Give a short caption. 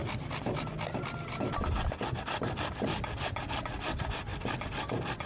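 Red onion grated on a metal box grater into a steel bowl, a fast run of rasping strokes, with knife taps on a wooden chopping board.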